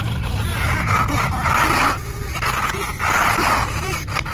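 Radio-controlled wheel loader's electric drive motors and gearing whirring as it drives forward, rising and falling in several surges with the throttle, over a low rumble.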